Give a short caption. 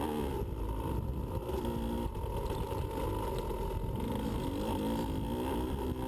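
2015 Husqvarna TE125 two-stroke dirt bike engine under riding load.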